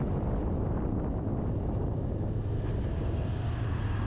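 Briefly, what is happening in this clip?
Steady wind noise on the microphone of a camera on a moving motorcycle, heavy and low.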